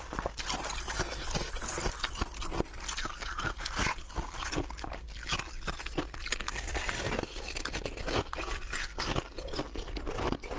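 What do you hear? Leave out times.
Hard ice being bitten and chewed close to the microphone: a loud, unbroken run of crisp crunches and crackles.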